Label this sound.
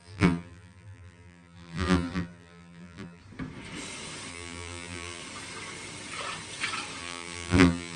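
water tap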